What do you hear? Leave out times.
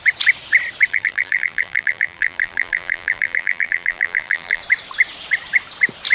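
European bee-eaters calling.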